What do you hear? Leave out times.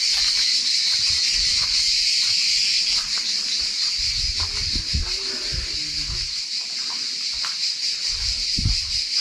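A chorus of cicadas calling in a steady, high, rapidly pulsing rasp, with irregular low thuds of footsteps.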